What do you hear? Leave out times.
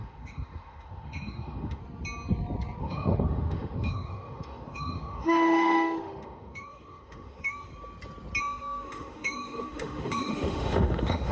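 A Coaster commuter train passing close by, its wheels rolling over the rails.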